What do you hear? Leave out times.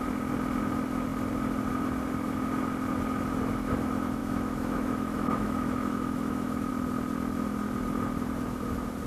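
Yamaha M-Slaz motorcycle's single-cylinder engine running steadily at an unchanging pitch.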